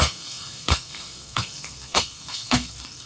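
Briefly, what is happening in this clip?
Long-handled hoe chopping into loose soil.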